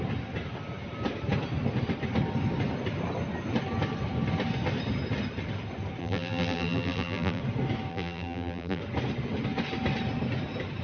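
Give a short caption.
Passenger train coaches rolling past: a steady rumble of wheels with repeated clickety-clack knocks over rail joints and points, and brief high wheel squeals now and then.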